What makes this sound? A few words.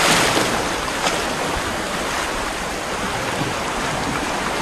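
wind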